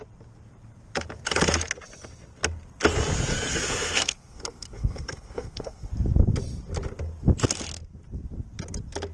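Socket ratchet clicking in several short runs as a bolt at the car battery is turned, with clanks of the tool and handling in between.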